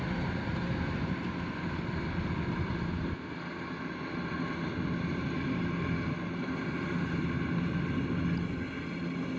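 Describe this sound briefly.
Kubota rice combine harvester running under load, its diesel engine and threshing machinery making a steady drone.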